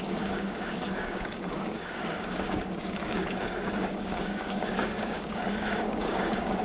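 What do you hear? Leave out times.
A 2020 Specialized Fuse mountain bike with 27.5+ tyres rolling along a dirt trail.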